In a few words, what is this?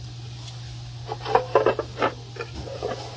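tweezers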